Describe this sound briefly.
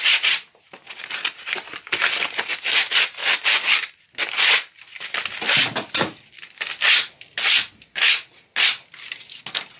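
Wooden board being sanded by hand with a sheet of sandpaper.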